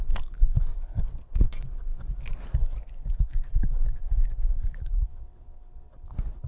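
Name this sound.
dog chewing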